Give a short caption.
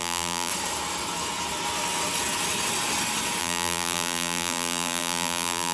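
Homemade vertical band sawmill running steadily, its blade sawing lengthwise through a teak log.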